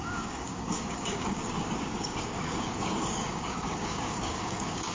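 Heavy diesel machinery engine running steadily, with a few sharp metal clanks about a second in and a louder one near the end.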